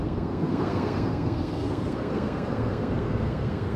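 Heavy sea swells breaking against shoreline rocks: crashing surf and rushing white water, a loud, steady wash with wind buffeting the microphone.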